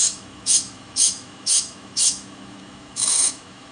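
Hobby RC servo panning a camera mount through a test sweep: five short whirs about half a second apart as it steps, then one longer whir a little past three seconds in.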